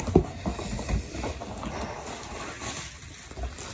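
Cardboard box being opened by hand: flaps and cardboard inserts knock and scrape, with a few sharp knocks in the first half-second, then softer rustling that tails off.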